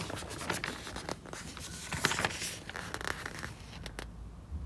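Glossy magazine pages being turned by hand, the paper rustling and crinkling with small taps, loudest about two seconds in and quieter near the end.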